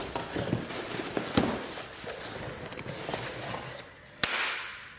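Cardboard shipping box and its packing being torn open and handled: dense crackling with a few sharp snaps, the loudest near the end.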